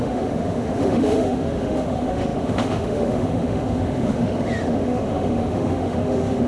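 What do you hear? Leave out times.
Hamburg S-Bahn electric train running along the track, heard from the driver's cab: a steady rumble from the running gear, with a handful of sharp clicks as the wheels cross rail joints and points.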